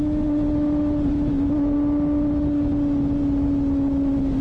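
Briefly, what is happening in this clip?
Kawasaki Ninja ZX-25R's 250 cc inline-four engine through a Yoshimura R11 exhaust, under way at steady mid-range revs. The pitch sags.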